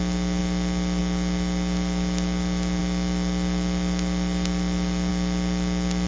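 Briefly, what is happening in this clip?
Steady electrical mains hum with a faint static hiss and a few faint clicks, unchanging throughout: the background noise of a blank stretch of a videotape transfer.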